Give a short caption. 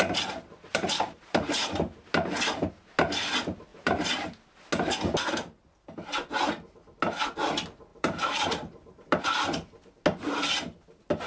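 Rough scraping strokes of a two-handled hand tool worked across an oak board, shaping the wood.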